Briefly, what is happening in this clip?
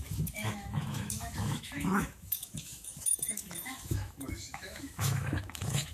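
A small long-haired dog making a run of short, irregular noises right at the microphone, with muffled talk from a television behind.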